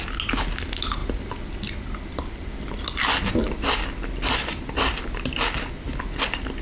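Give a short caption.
Close-miked chewing of baked salmon and onions: a run of short, soft clicks from the mouth, with a fork now and then scraping the plate.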